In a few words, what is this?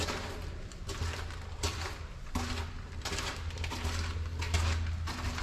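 footsteps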